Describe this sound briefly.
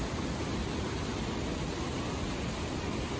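Steady rush of whitewater: Gold Creek's falls and rapids pouring over rock ledges in a gorge, an unbroken even noise with no changes.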